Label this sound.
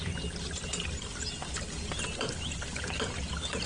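hand pump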